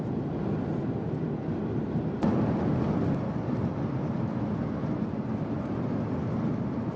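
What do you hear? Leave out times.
Steady low roar of Airbus A350 cabin noise in flight: jet engine and airflow noise heard from inside the cabin.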